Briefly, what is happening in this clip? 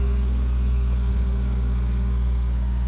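2005 Chevrolet C6500 rollback tow truck's engine running with a steady hydraulic whine while the aluminium bed is worked, with occasional clunks.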